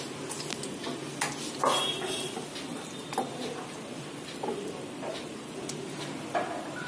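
Light, scattered clicks and taps of fish and fingers against a glass bowl and glass plate while fish pieces are coated by hand in thick batter, about half a dozen in all, the loudest about two seconds in.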